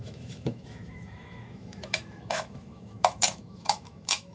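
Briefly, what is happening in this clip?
Scissors snipping through a thin empty plastic Yakult bottle: irregular sharp clicks and crackles of the plastic being cut and handled.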